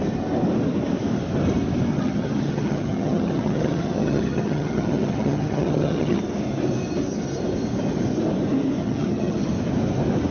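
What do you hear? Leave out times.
Double-stack intermodal well cars rolling past on steel rails, a steady rumble of wheels on track. High-pitched wheel squeal rises over it several times as the cars round the curve.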